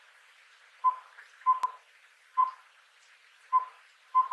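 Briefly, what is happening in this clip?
Collared owlet (collared pygmy owl) repeating its mellow four-note whistled phrase, 'wüp-wüwü-wüp', with all notes on one even pitch.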